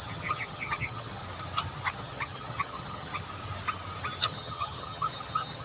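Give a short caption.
Steady high-pitched insect drone.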